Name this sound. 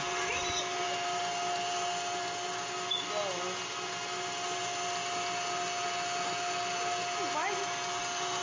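stand mixer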